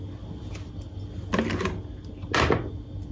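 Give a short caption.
A glass mug set down on a stone countertop with a short ringing clink, a couple of knocks as dried herb sprigs go into it.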